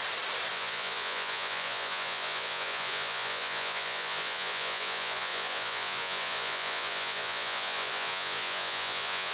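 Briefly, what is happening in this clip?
Artificial waterfall of many thin streams pouring off rock ledges into a swimming pool.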